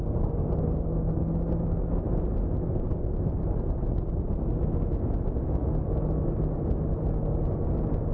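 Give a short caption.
Honda CBR650F's inline-four engine running at a steady cruise with small shifts in pitch, under heavy wind rush on the microphone.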